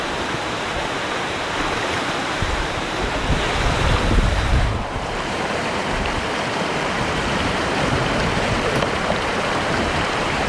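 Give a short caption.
Shallow river water rushing over rock ledges in a riffle, a steady rush.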